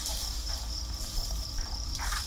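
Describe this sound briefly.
Insects trilling steadily at a high pitch, with irregular rustling and crackling of leafy branches as an Asian elephant feeds on shrubs, over a low rumble.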